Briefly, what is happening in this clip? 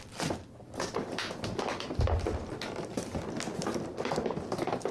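A clear plastic bag crinkling as it is handled, with clicks and taps of hard plastic toy parts and packaging.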